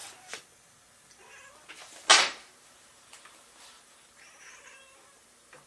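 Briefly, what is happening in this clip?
Domestic cat meowing a few times, with scattered light clicks and taps.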